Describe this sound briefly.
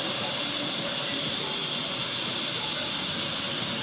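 Steady hiss from a homemade smoke generator: a heated nichrome wire coil wound round a lamp wick, smoking.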